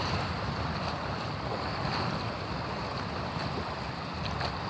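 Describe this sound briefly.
Wind buffeting the microphone over small waves washing and splashing across a shallow sandbar, a steady rushing noise.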